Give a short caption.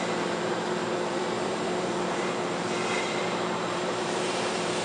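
Screw press running steadily, a constant mechanical hum with a steady drone from its drive as it squeezes liquid out of wet sawdust and pushes a pressed plug out of the discharge cone.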